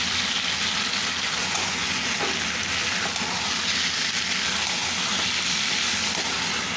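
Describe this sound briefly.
Chicken kosha frying in its thick masala in a metal kadai, a steady sizzle as a metal spatula stirs it, with a couple of faint clicks of the spatula against the pan.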